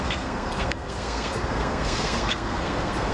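Steady city road traffic noise.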